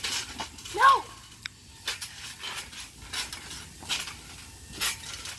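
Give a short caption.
Repeated bouncing on a trampoline.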